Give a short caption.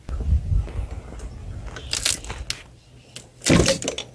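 Plastic clicks and cracks as the EGR valve's wiring connector and harness clips are worked loose by hand and with pliers.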